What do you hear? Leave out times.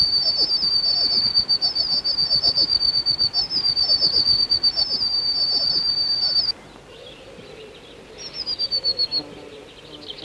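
Tits calling.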